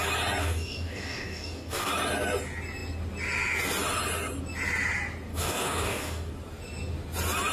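A man breathing forcefully in and out through a yoga breathing exercise, about six loud rushes of breath one to two seconds apart.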